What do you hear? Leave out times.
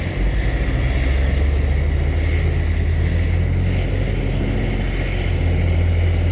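Caterpillar 349F hydraulic excavator's diesel engine, a Cat C13, running under load while digging and swinging.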